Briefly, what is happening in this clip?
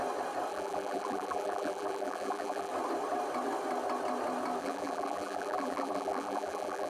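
Small metal lathe running steadily, turning a copper pipe while a tool in the tool post works its surface.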